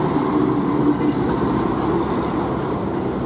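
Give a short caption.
Heavy diesel cargo trucks passing on a busy road, their engines droning low over steady tyre and traffic noise that swells and fades as each truck goes by.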